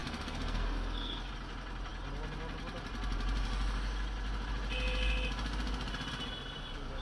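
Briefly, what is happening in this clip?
Road and engine noise of a moving car, heard from inside the cabin through a dashcam: a loud, steady low rumble.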